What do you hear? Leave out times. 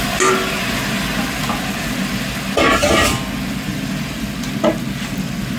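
Shrimp tipped from a metal bowl into a stainless steel pot of frying onion and tomato paste, sizzling, while a wooden spoon stirs and scrapes the pot. Short knocks and clatters come throughout.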